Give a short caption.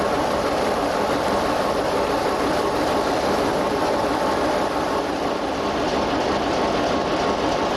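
LDH1250 diesel-hydraulic shunting locomotive running steadily as it moves slowly past on shunting duty.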